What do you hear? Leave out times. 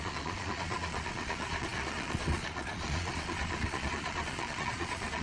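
Great Pyrenees panting steadily with its tongue out, cooling itself after a walk on a hot morning.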